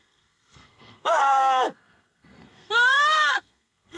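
Two loud screams from people in the grip of night terrors, each under a second long and about a second and a half apart. The second scream rises and then falls in pitch.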